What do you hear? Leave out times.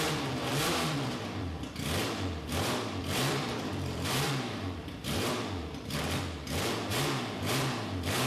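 Specialist Components 1293cc A-series race engine in a classic Mini, with a big carburettor and no exhaust fitted, running on its first start from cold: blipped over and over, the revs snapping up and dropping back in quick succession, free revving.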